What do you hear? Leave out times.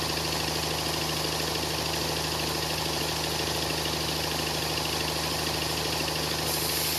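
Band sawmill running with a steady low hum, its blade cutting lengthwise through a suar wood log.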